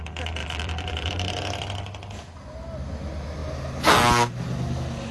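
Scania V8 truck engine running with a deep, steady rumble, and a short, loud truck horn blast about four seconds in.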